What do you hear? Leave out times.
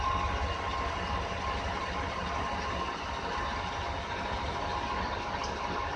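Truck engine idling, heard from underneath at its new muffler and tailpipe: a steady low exhaust rumble, quiet through the new muffler.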